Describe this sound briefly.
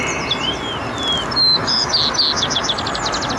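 Small songbirds chirping and calling in bursts.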